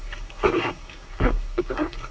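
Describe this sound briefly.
Indistinct chatter and exclamations of several people close by in the rafted kayaks, with a steady low rumble and a few short knocks in between.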